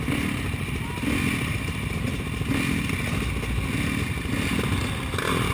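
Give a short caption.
Several motocross dirt bikes running on the starting line, engines idling with throttles blipped now and then, plus occasional knocks and rattles close to the helmet-mounted microphone.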